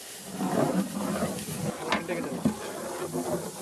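Granulated sugar pouring in a steady stream into a large aluminium pot of wet dragon fruit pulp.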